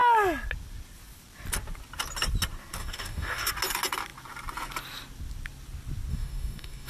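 A drawn-out groan that rises then falls in pitch, dying away within the first second; then clinks, rattles and rustling as a metal box is opened and its contents rummaged through.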